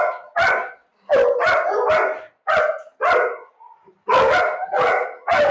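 Two young bullmastiffs in a kennel cage barking repeatedly at close range, about two loud barks a second, with a short pause about four seconds in.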